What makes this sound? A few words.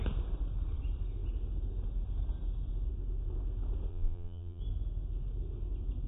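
duck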